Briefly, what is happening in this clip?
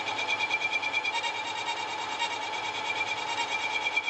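Mini lathe running and turning a chamfer on the edge of a 100-tooth aluminium gear, a steady whine with a fine rapid pulsing.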